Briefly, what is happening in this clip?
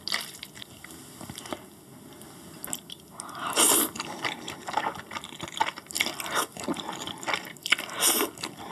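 Close-miked eating of spicy fire noodles with cheese: wet slurps of noodles in several bursts, with chewing and small mouth clicks between them.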